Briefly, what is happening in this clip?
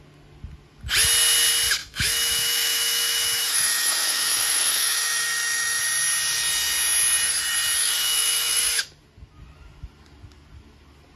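Makita TD171D 18V brushless cordless impact driver running with no load, its motor whining without the impact mechanism hammering.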